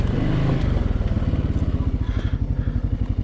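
Can-Am Outlander 700 ATV engine running under throttle, then easing off about half a second in to a low, evenly pulsing rumble at low revs.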